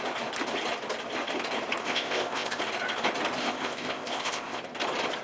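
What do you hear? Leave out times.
Wood screws being backed out of a metal lathe faceplate with a hand screwdriver: a run of small creaks and clicks over a steady rushing noise.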